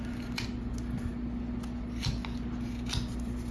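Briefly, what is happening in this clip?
Small carving knife slicing shavings off a hand-held block of wood in short, irregular snicks: light smoothing cuts taking off the cut marks.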